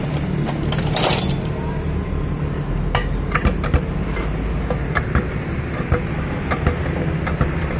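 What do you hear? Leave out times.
Metal clinks and knocks from handling a single-phase electric motor and hand tools.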